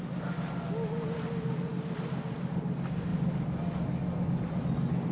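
Boat engine running steadily, with water rushing and wind on the microphone.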